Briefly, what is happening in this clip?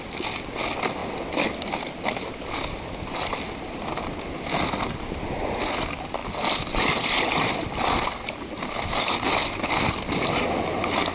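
Water sloshing and splashing around a floating sifter basket, with pebbles clicking and rattling on its plastic mesh as they are picked through by hand.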